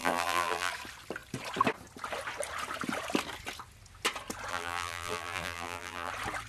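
Water splashing and sloshing as raw chicken drumsticks are rubbed and washed by hand in a metal basin. About three and a half seconds in, the splashing breaks off and quieter water sounds follow.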